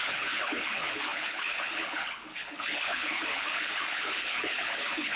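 Water rushing and splashing in a toilet bowl, a steady hiss that dips briefly about two seconds in.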